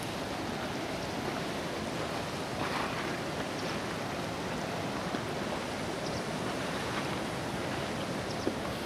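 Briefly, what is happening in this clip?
Steady rushing of a mountain stream flowing over a gravel bed, with a few faint ticks.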